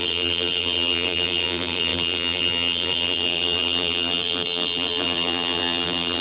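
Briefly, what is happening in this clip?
Motorcycle engines running in road traffic, the engine note slowly rising and falling.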